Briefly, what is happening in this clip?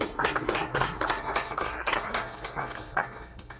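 Audience applauding, with many separate claps.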